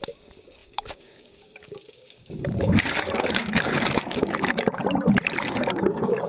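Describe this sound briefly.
Scuba diver breathing through a regulator.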